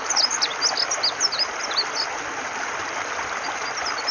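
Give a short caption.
Painted bunting singing.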